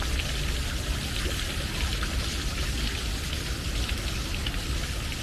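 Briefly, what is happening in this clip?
Steady rush and patter of water falling at a small park waterfall, an even splashing hiss that does not let up.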